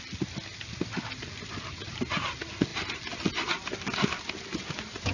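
A horse cantering on a sand arena, its hooves thudding dully and unevenly, roughly twice a second.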